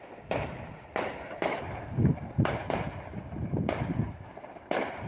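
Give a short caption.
Fireworks going off over a village across a valley.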